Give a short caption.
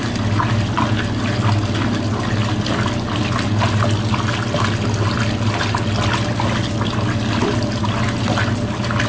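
Brastemp Luxo Linea Venezia 4 kg washing machine filling its tub: water steadily pouring and trickling in with small splashes, over a steady low hum.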